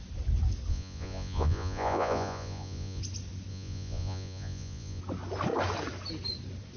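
Hooked trout splashing briefly at the surface while being played on a bent fly rod, two louder splashes about two and five and a half seconds in, among small clicks. A few faint high bird chirps.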